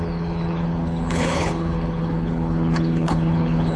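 Cordless drill whirring in short bursts as it backs out a Phillips screw, once about a second in and again at the very end, with a couple of sharp clicks in between. A steady low mechanical hum runs underneath.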